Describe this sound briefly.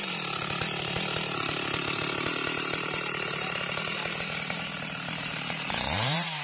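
Stihl MS 382 two-stroke chainsaw cutting through a wadang trunk at full throttle.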